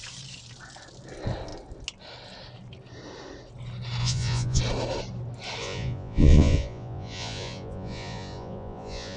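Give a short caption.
A person breathing hard in quick, evenly spaced breaths while straining at work.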